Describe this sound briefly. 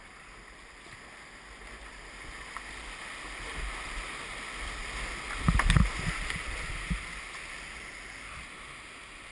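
Whitewater rapids rushing around a kayak as it runs a river drop.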